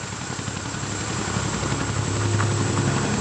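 Tandem-rotor CH-47 Chinook helicopter flying, its rotors and engines making a steady drone with a rapid rotor beat. It starts abruptly and grows steadily louder.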